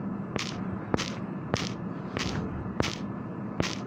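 Key taps on a smartphone's on-screen keyboard while a password is typed in: six short, sharp clicks, a little over one a second, over a low steady hum.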